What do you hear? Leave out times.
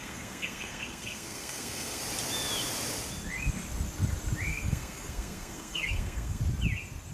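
Small birds chirping and calling in short, repeated notes.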